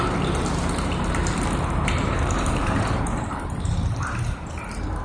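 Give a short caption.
Thin stream of water trickling steadily from a machine's overflow outlet into a small paper cup, the sign that the water tank is full.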